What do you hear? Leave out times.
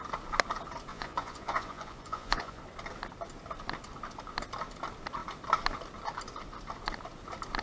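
Horses' hooves clip-clopping at a walk on a rocky trail, a string of irregular sharp clicks.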